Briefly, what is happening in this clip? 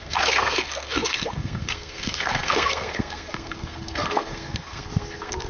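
Shallow pond water sloshing and splashing in several short surges as hands grope and stir under the surface.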